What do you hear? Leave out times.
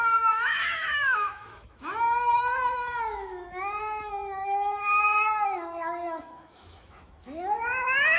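A cat yowling (caterwauling).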